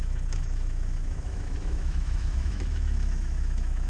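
Jeep Cherokee's diesel engine running under way, heard from inside the cabin: a steady, deep rumble of engine and road, its pitch rising and falling slightly.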